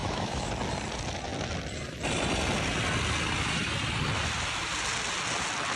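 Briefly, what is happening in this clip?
Diesel tractor engines running, mixed with tyre and wind noise, heard from a car driving alongside tractors pulling trailers.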